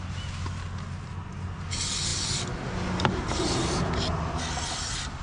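Aerosol spray can hissing in three short bursts, each well under a second, as a rust-proofing coating is sprayed through its straw onto steel parts, over a steady low hum.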